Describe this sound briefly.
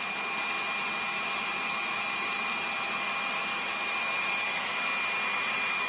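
A hand-held hair dryer runs steadily, blowing air through the door of a pet carrier to dry a freshly bathed ragdoll cat. It makes a continuous rush of air with a high whine.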